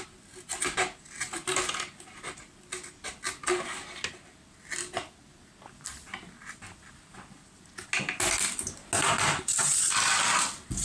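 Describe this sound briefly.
Scissors cutting through the thin plastic of a fabric-softener bottle: a run of short crisp snips.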